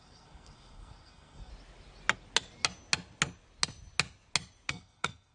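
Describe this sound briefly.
Hammer driving pine stakes into dry soil.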